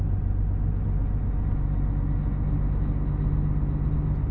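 Tractor-trailer truck's diesel engine running steadily, heard inside the cab as a constant low hum with road noise.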